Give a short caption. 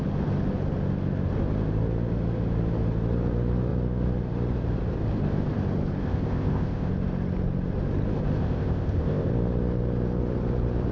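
Jet 4 scooter's engine running under way, with wind and road noise on the microphone.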